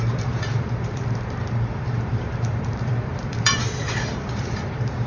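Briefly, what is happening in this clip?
Cutlery and dishes clinking now and then over a steady low hum.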